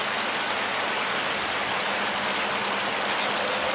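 Shallow river water flowing over a stony bed: a steady, even rushing.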